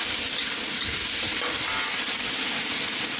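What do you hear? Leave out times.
Marinated chicken pieces sizzling in a hot seasoned wok, a steady hiss, while a metal wok spatula scrapes and clinks against the wok as it stirs them.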